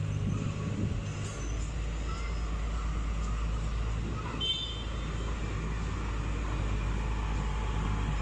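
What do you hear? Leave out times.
Hitachi UH07-7 hydraulic excavator's diesel engine running close by, its note stepping up and down as the boom and bucket work.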